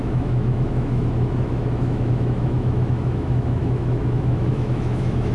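Steady low engine rumble with a deep, even hum that does not rise or fall.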